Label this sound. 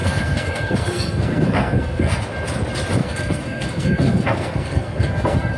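freight train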